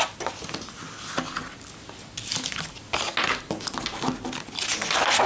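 Sheets of paper planner inserts being handled on a desk: light rustling and small taps, busier about three seconds in and again near the end.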